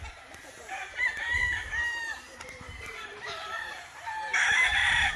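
Several gamefowl roosters crowing, their crows overlapping, with the loudest crow near the end.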